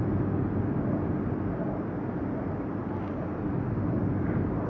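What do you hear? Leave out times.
Steady background noise of a mosque prayer recording: a low hum and rumble with hiss and no distinct events.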